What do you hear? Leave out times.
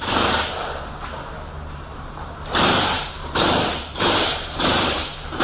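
A steady low engine hum.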